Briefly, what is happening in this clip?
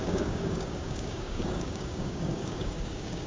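Heavy rainstorm with strong wind: a steady rushing of wind-driven rain and a deep, rumbling wind noise.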